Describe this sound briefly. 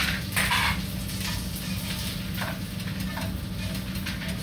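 A few short clatters of pots and pans being handled.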